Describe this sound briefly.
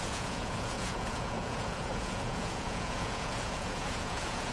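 Hurricane-force wind and wind-driven rain blowing steadily.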